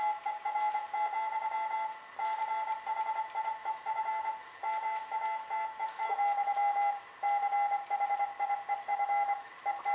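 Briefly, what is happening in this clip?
Radio telegraphy tones from the station's receivers, keyed on and off in an irregular, Morse-like rhythm.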